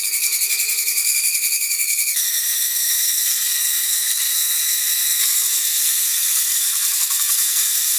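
An adjustable circle cutter (fly cutter) spinning in a drill press screeches loudly as its single tool bit cuts a hole through sheet metal, with a fast pulsing ripple. The screech stops suddenly near the end as the feed is backed off, then starts again for about a second.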